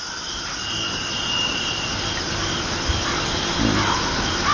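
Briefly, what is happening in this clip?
Crickets and other insects chirring in a steady pulsing rhythm, growing gradually louder.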